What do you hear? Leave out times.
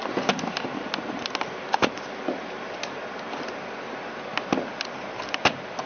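Handling noise from a plastic-wrapped parcel being unpacked.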